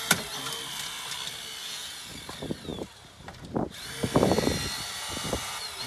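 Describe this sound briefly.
Hydraulic rescue tool (jaws of life) forcing a car door: a steady hum from the tool's power unit under irregular sharp cracks and snaps of metal and plastic giving way.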